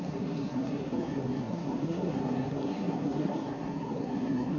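Busy city street ambience: a steady rumble of road traffic with a faint steady tone above it.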